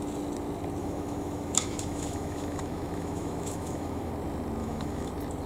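Steady low background rumble with a faint hum and a single sharp click about one and a half seconds in; no bird calls.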